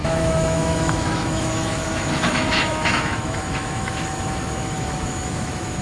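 Radio-controlled model aircraft motor running with a steady whine, with a few short hissing bursts near the middle.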